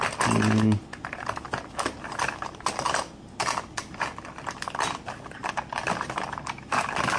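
Rapid, uneven clicking and clattering of small makeup items and brushes being rummaged through in a search for a makeup brush. About half a second in, a man gives a short, low hum.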